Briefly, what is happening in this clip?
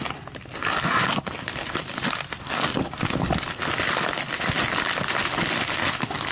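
A white packing bag crinkling and rustling in the hands as it is squeezed and pulled open, in a dense run of irregular crackles.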